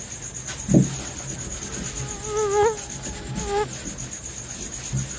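Marker pen squeaking on a whiteboard during writing: two short, wavering squeaks in the middle. A brief low thump comes about half a second in, and a faint steady high whine runs underneath.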